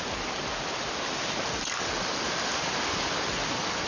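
Steady wash of ocean surf against a rocky shore, with a brief swish about one and a half seconds in as a long surf rod is swung through a cast.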